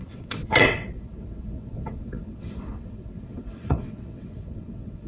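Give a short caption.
A few light taps and clinks of a fork and tableware against a plate.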